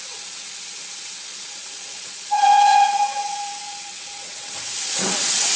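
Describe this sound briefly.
Steam locomotive hauling a train.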